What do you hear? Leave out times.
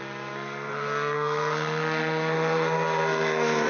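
Radio-controlled P-40 Warhawk model plane's motor and propeller droning through fly-bys.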